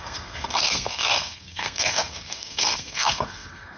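Paper being torn by hand in several short rips, peeling back the top page of a small folded paper booklet to leave a ragged, torn edge. The rips die away near the end.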